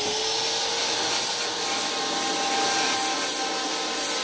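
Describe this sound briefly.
Handheld electric power tool on the vehicle's floor-pan metal, running steadily.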